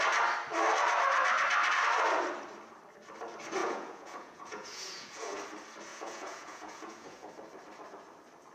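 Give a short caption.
Trumpet played with extended technique.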